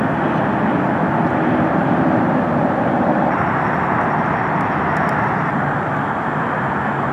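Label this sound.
ambient noise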